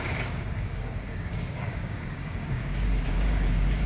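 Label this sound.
traffic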